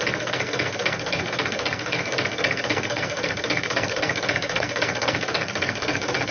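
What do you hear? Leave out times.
Twin-cylinder Meccano Stirling engine running steadily, with a rapid, even clatter of clicks as its displacers land at each end of their travel.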